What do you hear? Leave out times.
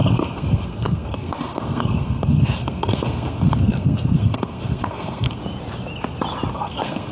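Tennis rally on an outdoor hard court.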